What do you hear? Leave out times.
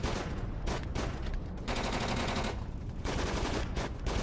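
Automatic gunfire from machine guns and submachine guns: several rapid bursts, one after another, with short breaks between them.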